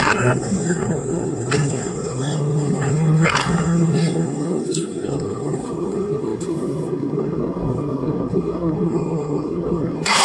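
Scattered light clinks and knocks of kitchen utensils over a steady low hum, with a brief louder rustle near the end.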